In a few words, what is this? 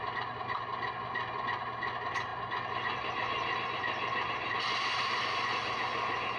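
model train sound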